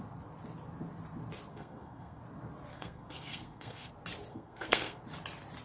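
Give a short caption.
A tarot deck being shuffled by hand, packets of cards dropped from one hand into the other: a faint run of irregular card flicks and taps.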